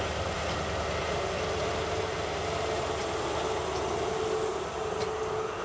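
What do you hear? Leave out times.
The MTU diesel engine of an InterCity 125 (HST) power car runs with a steady heavy rumble as the train moves slowly along the platform.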